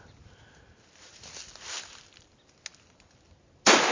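Rustling and shuffling in brush, then one sharp, loud gunshot just before the end.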